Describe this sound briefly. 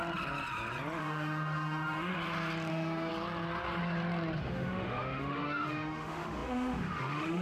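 Drift car's engine revving hard and held at high revs while its tyres screech and skid on the asphalt.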